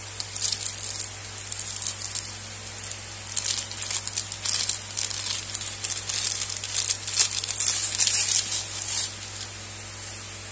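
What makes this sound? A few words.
plastic wrapping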